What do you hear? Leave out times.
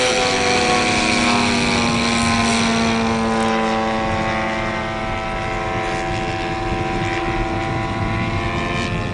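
Radio-controlled Yak 54 model aeroplane's engine and propeller running in flight.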